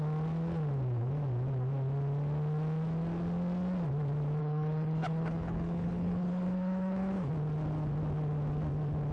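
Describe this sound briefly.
2015 BAC Mono's four-cylinder engine, mounted right behind the seat, accelerating hard through its sequential gearbox.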